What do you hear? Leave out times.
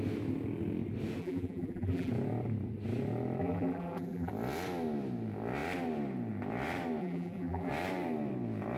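Motorcycle engine revved up and down over and over.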